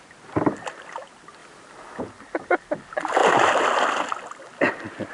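A snagged stick being hauled up beside a fishing boat: scattered knocks and clicks, then a splash about two and a half seconds in as it breaks the water's surface.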